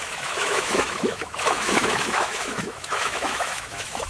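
Hands and feet splashing and churning through shallow muddy water, a run of repeated splashes and gurgles while groping for fish, which stops near the end.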